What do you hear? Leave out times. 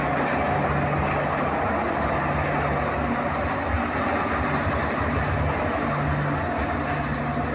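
Passenger express train moving away down the line, the rumble of its wheels on the rails slowly fading as it recedes, with a steady low hum under it.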